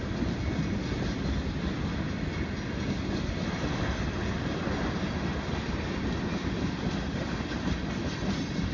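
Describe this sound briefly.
Freight train cars rolling past at a grade crossing: a steady rumble of steel wheels on the rails.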